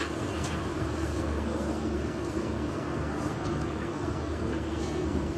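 Steady low rumble of street traffic, with a few light clicks in the first half-second.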